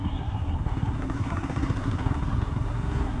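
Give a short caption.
Royal Enfield Himalayan's single-cylinder engine running steadily while riding, a low rumble of even firing pulses with road and wind noise.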